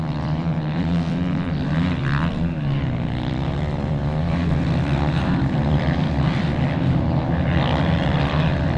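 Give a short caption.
Several enduro motorcycle engines running at once, revving up and down in a continuous loud drone with a constantly shifting pitch.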